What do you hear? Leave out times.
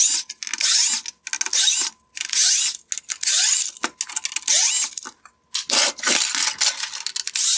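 Screwdriver backing T10 Torx screws out of a plastic LED daytime running light housing. Repeated short scratchy bursts of metal and plastic scraping and rattling, with brief pauses between.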